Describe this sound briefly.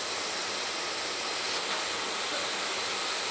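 Radial drilling machine running: a steady, even whirring hiss from its motor and gearbox.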